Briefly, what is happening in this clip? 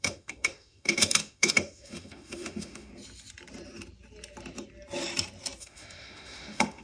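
A small screwdriver turning and scraping on the metal terminal screws of a plastic smoke-detector base as wires are fastened under them, giving irregular clicks, taps and rubbing scrapes.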